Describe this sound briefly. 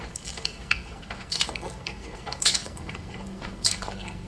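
Close-miked eating of meatballs and noodles in spicy broth: wet chewing, smacking and slurping sounds coming in quick irregular clicks.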